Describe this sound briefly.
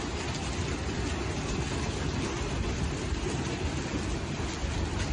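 Heavy rain mixed with hail pouring down steadily onto a paved patio and garden. A few sharper ticks of hailstones striking stand out above the downpour.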